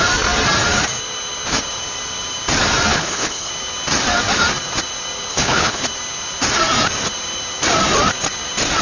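Table saw running with a steady motor whine, its blade biting into a thin wood panel in about ten short cuts, each under a second, as the board is turned between cuts to trim it round.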